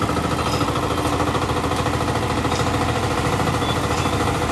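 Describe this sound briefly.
Small engine of a VST walk-behind power weeder running steadily.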